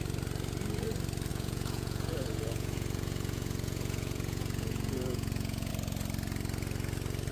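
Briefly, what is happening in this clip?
Small gold suction dredge's gasoline engine and pump running steadily at a constant speed, with water rushing through the sluice.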